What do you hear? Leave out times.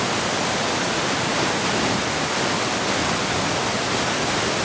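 Whitewater cascades of a boulder-strewn mountain creek, rushing steadily and loudly without a break.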